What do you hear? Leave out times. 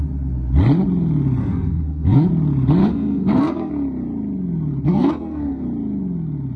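Dodge Charger Scat Pack's 6.4-litre 392 HEMI V8, breathing through Dynomax Race Bullet mufflers, being revved while parked. It gives about a dozen quick throttle blips, each one climbing sharply in pitch and dropping back to idle, in clusters with short pauses between them.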